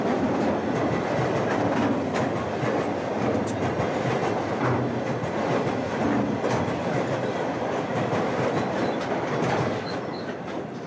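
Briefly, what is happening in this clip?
Freight train led by diesel locomotives crossing a steel plate-girder bridge. The locomotives' steady hum comes first.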